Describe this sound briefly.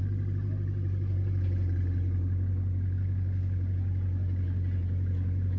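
Vehicle engine idling steadily with a deep, low drone.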